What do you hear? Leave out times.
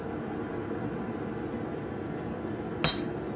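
Hammer blows on a hand-held top tool set on a red-hot nail over a steel anvil.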